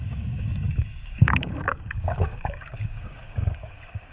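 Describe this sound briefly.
Muffled underwater sound from a diver's camera: a low rush of water moving past the housing as the diver swims.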